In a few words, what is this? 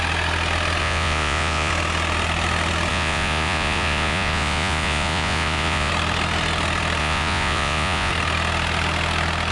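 tractor engine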